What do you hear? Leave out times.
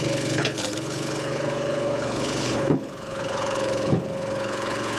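Small gas engine of a hydraulic log splitter running steadily, its note shifting from time to time as the ram works through firewood. A few sharp knocks and cracks of wood stand out from the engine.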